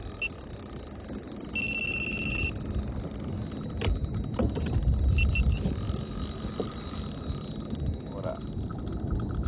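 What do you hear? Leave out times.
Spinning reel clicking as a hooked fish is played from a kayak.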